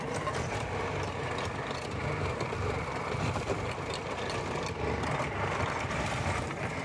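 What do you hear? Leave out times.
Motorized ice crusher running steadily and grinding chunks of block ice, with continual crunching and cracking as crushed ice pours out.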